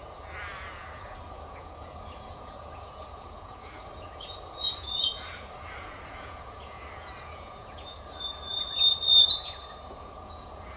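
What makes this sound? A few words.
bird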